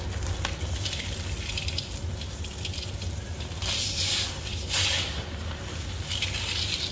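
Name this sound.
powder crunching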